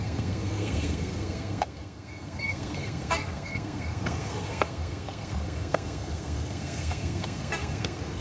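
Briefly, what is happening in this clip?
Scattered clicks and knocks of plastic steering-column trim being handled and pried loose, over a steady low hum.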